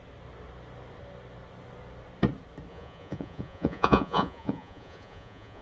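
Kitchen utensils knocking on plastic bowls and a plastic blender jar: one sharp knock about two seconds in, then a quick run of taps and clatters over the next two seconds, over a faint low hum.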